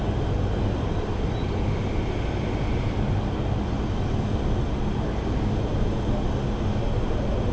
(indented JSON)
{
  "title": "Anouncements, Franzensfeste, Bozen, Italien - Station Franzensfeste",
  "date": "2018-04-28 11:50:00",
  "description": "Waiting for the train from Bologna. The anouncements in Italian and German are repetetive. A local train is coming. A train drives through the station. Birds are singing. Young students are chatting. A siren, the usual saturday noon test. Some wind. There is a cut where one train became to loud, as I hope quite audible.",
  "latitude": "46.79",
  "longitude": "11.61",
  "altitude": "750",
  "timezone": "Europe/Rome"
}